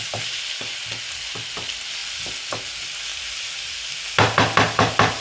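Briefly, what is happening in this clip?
Diced red pepper, onion and garlic sizzling in oil in a frying pan while being stirred with a wooden spatula, with scattered light clicks and scrapes.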